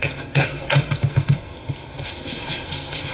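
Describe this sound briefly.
Foam ink-blending tool rubbed over cardstock: a soft, scratchy swishing in two long stretches, broken by clusters of light taps as the tool is dabbed against the paper.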